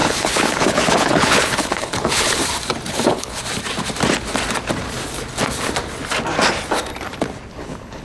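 Pink cardboard bakery box full of donuts being crushed and crumpled by hand on a table: irregular crinkling and crackling of the cardboard with soft squashing thumps, thinning out toward the end.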